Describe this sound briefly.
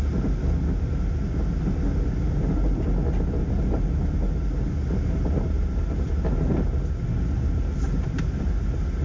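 A car driving slowly, heard from inside the cabin: a steady low rumble of engine and road noise.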